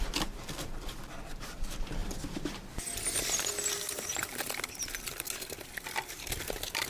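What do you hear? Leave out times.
Corrugated cardboard produce boxes being folded and assembled by hand: flaps creasing, scraping and knocking, with sharp slaps and rustles.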